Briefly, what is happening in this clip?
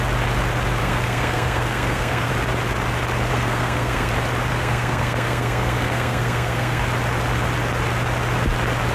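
Steady hiss with a low hum underneath and a couple of small clicks: the background noise of an old optical film soundtrack.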